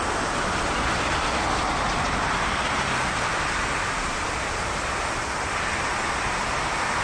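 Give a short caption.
Jet engine noise of a landing Airbus A340-300 with its four CFM56 turbofans, heard from beside the runway during touchdown and rollout.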